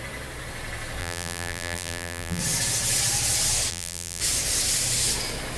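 Felt chalkboard duster rubbing across a blackboard, wiping off chalk writing; a dry scraping noise that gets stronger about two and a half seconds in.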